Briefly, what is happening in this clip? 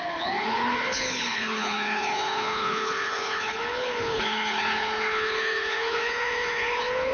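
Powerhouse PHM-1900BX 700-watt electric hand planer cutting a palochina pine board, a high motor whine. The pitch sags each time the blades bite into the wood and climbs back as a pass ends, over and over.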